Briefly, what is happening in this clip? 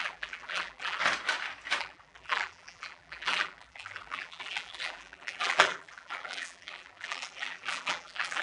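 Cat in the Bag toy running: its small electric motor and plastic gearbox whirring and clattering in rapid, uneven bursts as the bag jerks about.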